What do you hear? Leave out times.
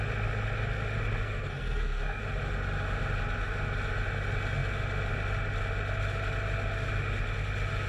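Motorcycle engine running steadily at road speed under wind rush, heard from on board the bike.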